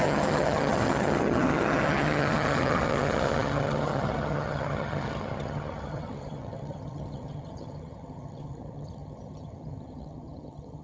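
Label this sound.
vehicle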